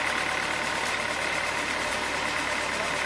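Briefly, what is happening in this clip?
Sawmill machinery running steadily with a deep hum and a constant higher whine.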